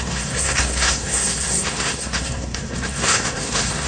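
Steel handcuffs being unlocked with a handcuff key and taken off a wrist: light metallic jingling with several sharp clicks.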